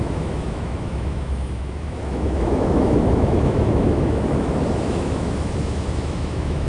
大鳥村, Dawu Township - Sound of the waves
In the beach, Sound of the waves, The weather is very hot
Zoom H2n MS +XY